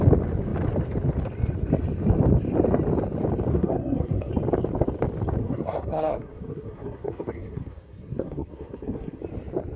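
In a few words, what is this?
wind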